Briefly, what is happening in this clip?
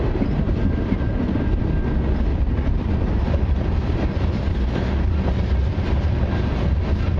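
Freight train cars (covered hoppers and tank cars) rolling past at close range: a steady rumble of steel wheels on rail with rapid clickety-clack from the wheels.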